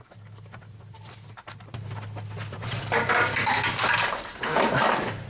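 Metal parts clinking and rattling as the Vanos solenoid is worked out of the front of the engine by hand: a few faint clicks at first, then a busy clatter of knocks about three seconds in that lasts around two seconds.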